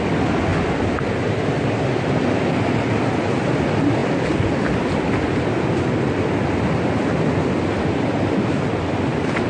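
Shallow river rapids rushing over rocks: a steady, even roar of water, with a few faint clicks.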